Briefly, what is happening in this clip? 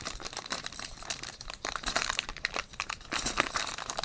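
A clear plastic bag crinkling and crackling as hands handle it and open it to take out a Beyblade Burst top. The crackles are dense and irregular, with no pauses.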